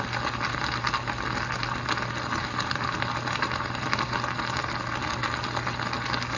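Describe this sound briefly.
Mains-powered water electrolysis cell, fed through a bridge rectifier and charging choke, running continuously: a steady low electrical hum with a dense crackling, sizzling sound of the heated water over it.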